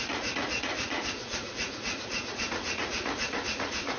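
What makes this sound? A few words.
power hammer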